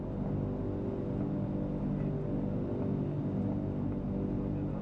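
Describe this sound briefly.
Antonov An-22's four Kuznetsov NK-12 turboprops with contra-rotating propellers, heard inside the cockpit as a steady, dense low drone made of many held tones over a rumble, at approach power.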